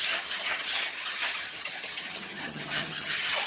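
Felt whiteboard eraser wiping across a whiteboard in repeated back-and-forth strokes, a dry swishing rub about twice a second.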